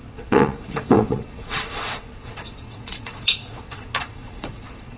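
A Mitsubishi Lancer Evolution VI's dash trim and clock panel being handled: two knocks a little over half a second apart near the start, a brief scraping rustle, then a sharp click and a few lighter taps.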